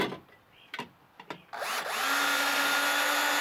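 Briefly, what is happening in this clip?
Cordless drill driving a screw through the back of a steel electrical junction box into plywood. A few sharp knocks and clicks of the drill and box being handled come first.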